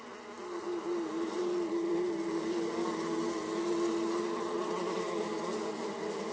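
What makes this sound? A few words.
insect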